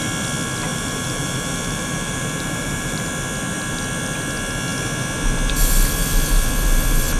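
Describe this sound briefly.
Steady electrical hum with several high steady tones from small bench equipment.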